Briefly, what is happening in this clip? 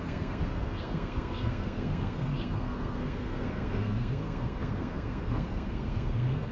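Busy city street ambience: a steady hum of traffic and passers-by.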